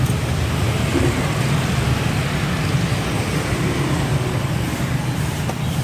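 Road traffic: a steady low engine rumble with a noisy hiss over it, holding level throughout.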